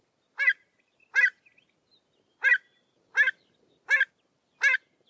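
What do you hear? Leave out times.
Pied avocet calling.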